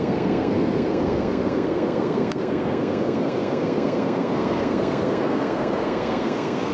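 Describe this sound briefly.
Ocean surf breaking and washing up the beach in a steady rush.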